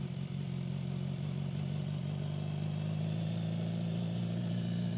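BMW S1000XR's inline-four engine running steadily, one even note that holds without revving up or down.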